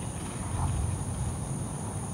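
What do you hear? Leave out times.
Steady chorus of insects droning at two high pitches, over a faint low rumble.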